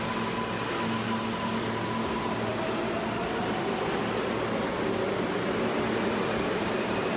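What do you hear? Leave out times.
R143 subway train running on the rails.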